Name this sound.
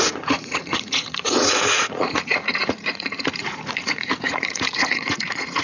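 eating noodles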